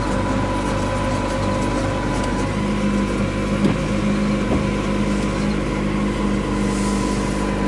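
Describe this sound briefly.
Pontiac Wave's four-cylinder engine idling steadily just after a cold start, heard from inside the cabin.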